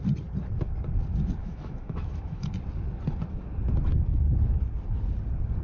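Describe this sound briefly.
Knife cutting a barracuda into chunks on a plastic bucket lid: scattered taps and clicks over a low rumble.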